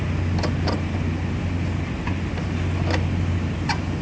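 Steady low machinery drone, with a few light clicks as the metal cover of a pressure transmitter is handled and screwed back on.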